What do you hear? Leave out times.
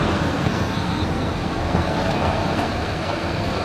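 Mercedes-Benz Citaro city bus driving along, a steady mix of engine and road noise.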